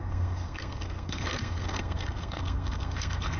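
Light crinkling and scattered small clicks and scrapes of things being handled, over a low steady rumble.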